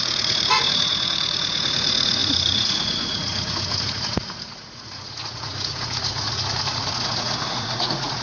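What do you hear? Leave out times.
Light flatbed truck's engine running.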